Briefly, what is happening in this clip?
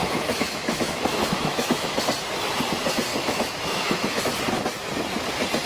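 JR Freight EF210 electric locomotive hauling a container freight train through a station without stopping.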